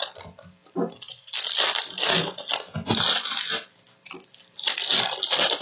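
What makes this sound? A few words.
card pack wrapper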